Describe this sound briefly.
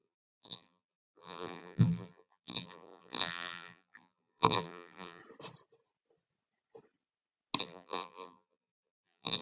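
Scattered clicks from a computer mouse and keyboard at irregular intervals, some in quick pairs, picked up by a video-call microphone.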